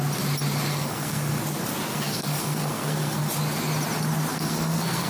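A horse grazing close by, tearing grass and chewing with soft scattered crunching clicks. A faint low steady hum runs underneath.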